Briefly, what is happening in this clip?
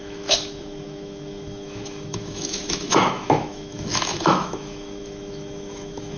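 Chunks of peeled cassava being put one by one into a saucepan of water, giving irregular knocks and clatters against the pot and a ceramic bowl.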